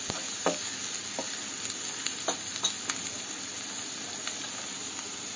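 Chopped onions, green chillies and curry leaves sizzling steadily in hot oil in a kadai, being sautéed toward brown. A wooden spatula stirs and scrapes against the pan a few times, mostly in the first half.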